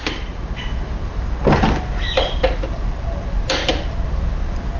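Small hand ratchet working the 8 mm bolts that pull a Prius high-voltage battery pack's modules tight: a few separate metallic clicks and clacks, with a quick double click about halfway through.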